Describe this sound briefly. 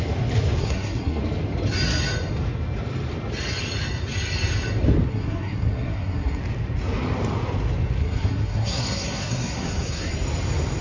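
A train rolling past on the tracks.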